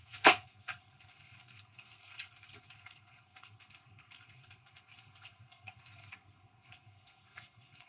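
Two sharp knocks about half a second apart at the very start, then faint scattered crackling from vermicelli frying in a wok over a steady low hum.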